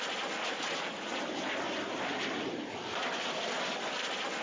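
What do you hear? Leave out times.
AIDC T-5 Brave Eagle jet trainer's twin F124 turbofan engines on a low landing approach.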